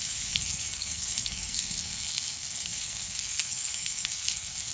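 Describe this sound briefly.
Chicken sizzling on a grill over a campfire: a faint, steady hiss with scattered small pops and crackles.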